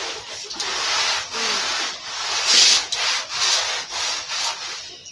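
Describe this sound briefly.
A cloth rubbed back and forth over a concrete step.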